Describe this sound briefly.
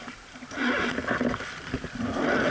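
Wooden river boat being rowed.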